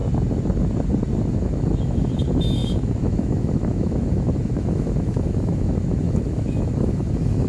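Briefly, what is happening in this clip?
Steady low rumble inside a car's cabin while it waits in traffic: the engine idling.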